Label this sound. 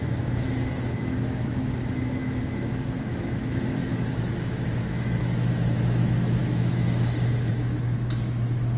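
air conditioner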